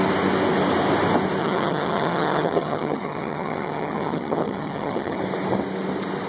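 Wind buffeting the microphone, rising and falling in gusts, over a steady low hum.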